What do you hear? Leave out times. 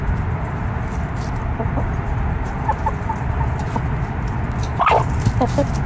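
Chickens clucking.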